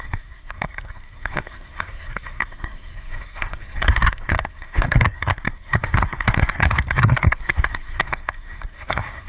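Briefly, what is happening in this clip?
Mountain bike ridden fast down a dirt singletrack: tyres rumbling over the trail while the bike rattles and knocks continually over bumps and roots, with wind on the microphone.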